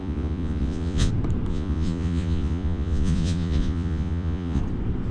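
Comic books in plastic sleeves being handled and shifted on a table: scattered light crinkles and ticks from the plastic, over a steady low hum.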